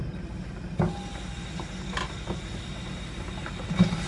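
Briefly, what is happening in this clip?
Shrimp, Vienna sausages and onion sizzling as they stir-fry in a frying pan, stirred with a wooden spatula.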